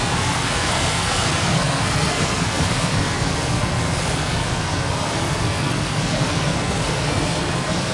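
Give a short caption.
Ocean surf washing in onto rocks: a steady, dense rush of water with slow, slight swells in loudness.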